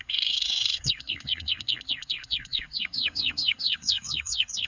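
Domestic canary singing: a fast buzzing trill, then a long run of repeated downward-sweeping whistled notes, about five a second, that speed up near the end.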